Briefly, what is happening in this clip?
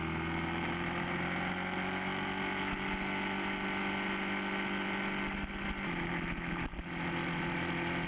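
Motorcycle engine heard from the bike, with wind rush.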